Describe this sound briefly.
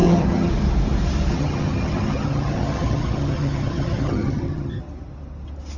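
A motor vehicle's engine running with a steady low hum.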